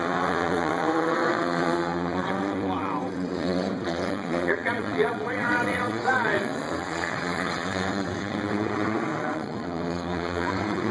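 Several figure-8 race cars (stripped street sedans) running and revving around a dirt track, their engines overlapping at different pitches. Engine pitch rises sharply as cars accelerate, about three seconds in and again around five to six seconds in.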